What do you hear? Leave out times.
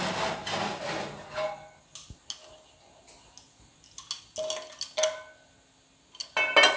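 Metal cookware being handled on a glass-top gas stove: a stretch of scraping and rustling early on.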